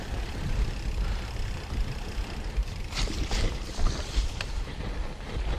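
Bicycle rolling fast over a rough dirt forest track: wind buffeting the microphone and a steady tyre rumble, with sharp rattles and clicks from the bike jolting over bumps, a cluster about three seconds in and more near the end.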